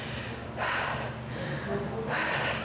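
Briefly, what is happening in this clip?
A woman's hard, effortful breathing during dumbbell deadlifts.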